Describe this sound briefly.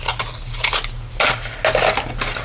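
Small makeup items and packaging being handled: a scattered string of short rustles and light clicks.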